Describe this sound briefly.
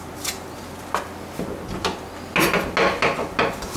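Kitchen knife chopping garlic on a wooden cutting board.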